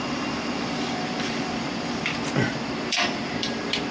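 A few short clicks and light taps as a bent sheet-metal piece and small magnets are handled against the steel frame, the loudest about three seconds in, over a steady background hum.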